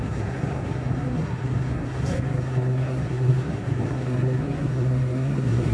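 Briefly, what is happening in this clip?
Truck engine running with a low, steady hum as the truck rolls slowly across a concrete floor.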